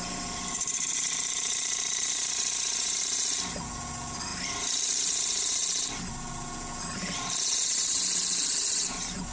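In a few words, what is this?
drill press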